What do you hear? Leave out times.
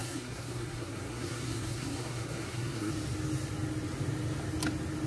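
Steady mechanical hum with a held tone, broken by a few sharp clicks while a diesel engine's crankshaft is turned by hand at the pulley.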